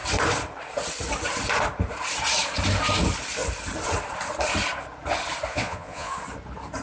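Inflated latex balloons rubbing and squeaking against each other as hands press and twist them into a cluster. The rustling is irregular, with two sharper sounds about half a second and one and a half seconds in.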